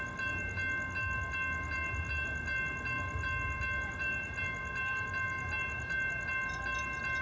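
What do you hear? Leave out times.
Railroad crossing warning bell ringing continuously at an activated crossing, its gates down and lights flashing for an approaching train. A low rumble runs underneath.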